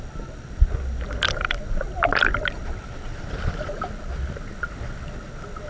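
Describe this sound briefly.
Underwater sound heard through a submerged microphone.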